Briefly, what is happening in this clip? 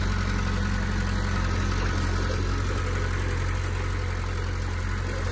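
Komatsu D20P bulldozer's diesel engine running steadily.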